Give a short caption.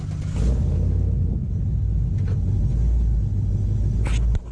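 Pickup truck engines running steadily and low while a Chevrolet Silverado stuck in sand is pulled free on a tow strap.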